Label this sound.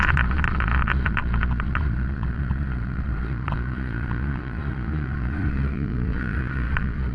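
race car engine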